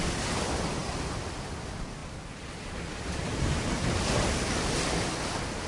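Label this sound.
sea waves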